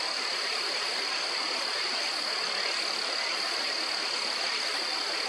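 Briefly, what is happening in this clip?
A steady, unbroken high-pitched chorus of calling animals over a soft even hiss, with no single call standing out.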